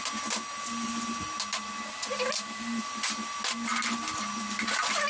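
Stainless steel tube pieces of a motorcycle center stand clinking and knocking against each other and the steel workbench as they are handled and fitted together: a string of separate sharp clicks. A steady faint whine and a lower hum that comes and goes run underneath.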